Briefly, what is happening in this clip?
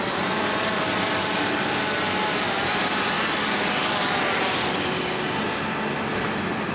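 DJI Mavic quadcopter's propellers buzzing with a high whine whose pitch wavers as the drone hovers and manoeuvres.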